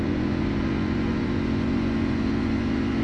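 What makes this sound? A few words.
motorcycle engine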